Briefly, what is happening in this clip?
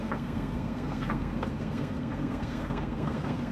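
JCB 3DX backhoe loader's diesel engine running steadily while it digs, with a few sharp clanks scattered through.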